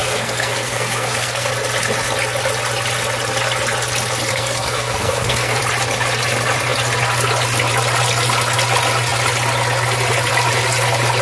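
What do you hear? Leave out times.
Water from an aquarium filter outlet trickling and splashing steadily into a tub of water, over the steady low hum of the filter pump.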